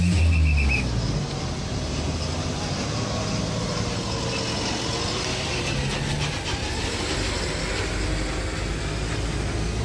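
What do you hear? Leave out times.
Road traffic passing on a bridge, with vehicle horns honking in four short high blasts.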